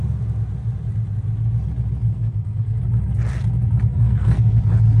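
Low, steady rumble of a car driving along a road, engine and tyre noise with no revving, growing slightly louder near the end.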